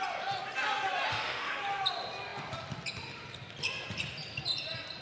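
Game sounds on an indoor hardwood basketball court: a basketball dribbling in repeated low thuds, with short high sneaker squeaks in the middle of the stretch, over the murmur of voices echoing in the gym.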